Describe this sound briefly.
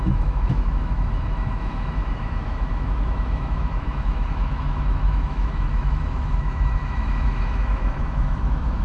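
A stopped vehicle's engine idling, heard from inside the cabin as a steady low rumble.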